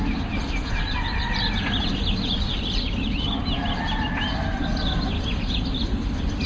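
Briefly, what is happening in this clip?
Many birds chirping and calling in quick, short notes, over a steady low rumble.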